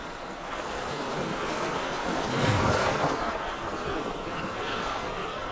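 Surf washing in, with a louder surge of a wave about halfway through. A rapid series of short, falling bird chirps runs in the background through the second half.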